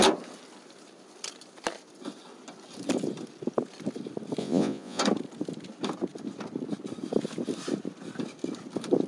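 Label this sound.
wind noise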